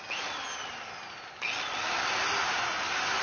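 Stanley electric polisher with a rubber backing pad, running free in the air: a motor-and-fan whir that steps up in loudness about a second and again one and a half seconds in as it speeds up, then runs steadily with a thin high whine.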